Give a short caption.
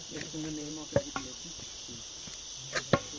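Steady high-pitched drone of forest insects, with a few sharp taps of footsteps on a concrete path.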